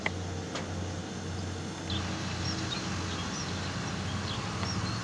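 A small farm engine, most likely the rice harvester working the paddy, running steadily with a low, slightly pulsing drone. A few faint, short high chirps sound over it in the second half.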